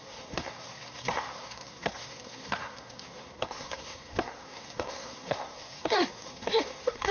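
A steady series of sharp, short knocks, about one every three-quarters of a second, starting after half a second of dead silence.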